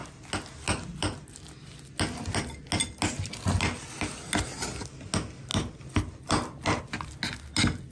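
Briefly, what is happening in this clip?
A spoon or fork is knocking and clinking against a bowl as a thick mixture is stirred.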